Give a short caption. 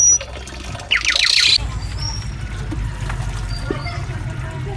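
Pied starlings (jalak suren) calling.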